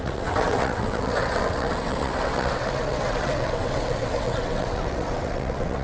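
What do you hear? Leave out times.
A city bus running close by, its engine giving a steady hum over the low rumble of street traffic.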